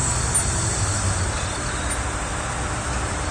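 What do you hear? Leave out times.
Freshly installed Walbro 255 litre-per-hour in-tank electric fuel pump priming with the ignition on and the engine not running.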